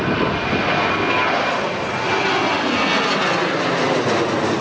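Boeing 737 jet airliner's twin turbofans at climb thrust after take-off: a steady loud jet noise with a higher fan whine, and a tone that falls in pitch over a few seconds as the aircraft passes.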